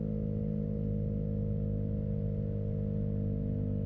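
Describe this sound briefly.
Small motorbike engine running steadily at a cruise while riding, its pitch rising and falling slightly a couple of times.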